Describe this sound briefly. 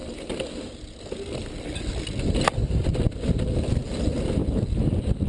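Mountain bike descending a dirt and gravel downhill trail at speed: wind buffeting the microphone and tyres crunching over the loose surface, with the bike knocking and rattling over bumps.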